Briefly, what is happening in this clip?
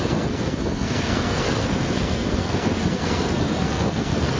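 Wind buffeting the microphone over a steady low rumble of ship engines and water churning in the propeller wash of a tug and a lake freighter.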